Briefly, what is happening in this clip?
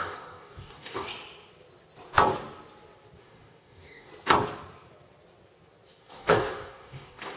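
Squash rally.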